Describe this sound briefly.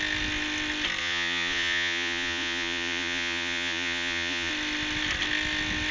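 RC boat's motor running steadily at one strong pitch, heard from on board the boat.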